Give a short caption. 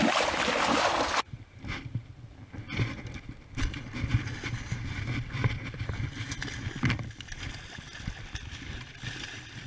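Sloshing of legs in chest waders pushing through shallow floodwater, getting steadily louder as the wader comes closer. It changes abruptly to fish splashing and thrashing in the shallows.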